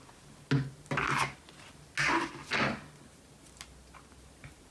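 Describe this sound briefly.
Small clicks and taps from hands working a glue stick and a knitting needle over a plastic plate.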